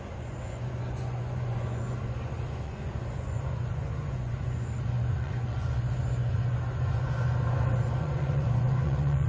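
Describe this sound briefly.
Diesel-hauled freight train of tank wagons passing.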